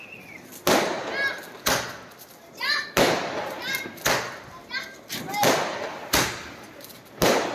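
Aerial fireworks going off overhead: a series of sharp bangs, roughly one a second, each followed by a short fading tail.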